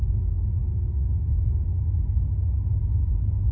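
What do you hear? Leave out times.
Low, steady road and engine rumble of a car heard from inside the cabin while driving, with a faint steady hum above it.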